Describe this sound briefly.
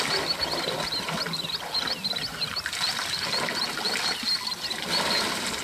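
African elephants drinking at a waterhole: water splashing and trickling as they draw it up in their trunks and squirt it into their mouths. A rapid, high chirping runs steadily underneath.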